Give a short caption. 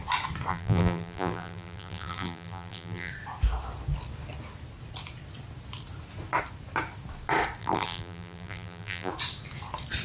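A person chewing a mouthful of instant noodles, quiet, with scattered short clicks and scrapes of a metal fork against the cardboard noodle box.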